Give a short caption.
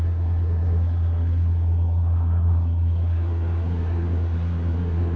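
Engine of a 2002 JLG 660SJ 4x4 telescopic boom lift running steadily while the raised boom and platform are worked.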